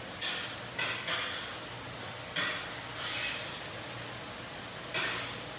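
A metal spoon clinking and scraping against a ceramic bowl and a stainless steel frying pan several times as mushrooms are spooned out, over frying burger patties sizzling in the pan.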